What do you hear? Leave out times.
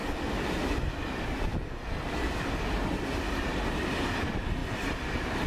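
Sistemi Territoriali E483 electric locomotive hauling a train of hopper wagons, passing close by: a dense steady rumble of wagons and wheels clicking over the rail joints.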